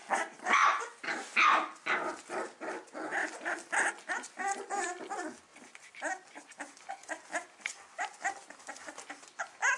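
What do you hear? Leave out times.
A litter of young puppies yelping and whining.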